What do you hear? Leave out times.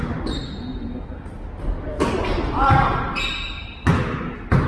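A basketball bouncing on an indoor gym floor in a reverberant hall.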